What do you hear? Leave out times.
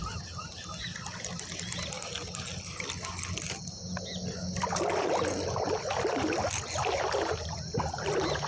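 A steady high-pitched insect chorus.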